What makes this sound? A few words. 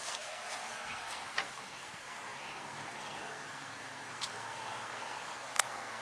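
guinea fowl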